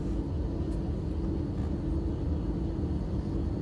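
Cabin noise of an Airbus A320-family airliner on its landing rollout: a steady low rumble of wheels and engines with a steady hum over it.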